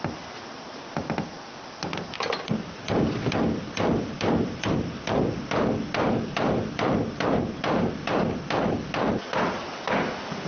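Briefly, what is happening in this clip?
Woodworking: a few knocks.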